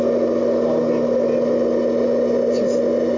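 Hot-air coffee roaster running: a steady, loud fan-and-heater hum with an even whooshing noise. It cuts off abruptly at the end.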